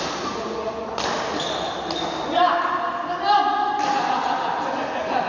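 Badminton rally: several sharp racket strikes on the shuttlecock, echoing in a large hall, with players and onlookers shouting and talking over them, loudest about two and a half and three and a half seconds in.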